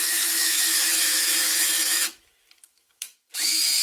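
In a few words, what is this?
cordless drill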